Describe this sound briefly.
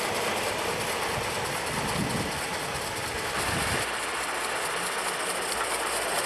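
Accucraft Tornado, a gas-fired Gauge 1 live-steam model locomotive, running along the track with its train of coaches.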